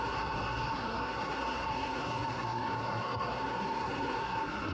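Electric meat slicer running with a steady motor whine as prosciutto is sliced; the whine stops about four and a half seconds in.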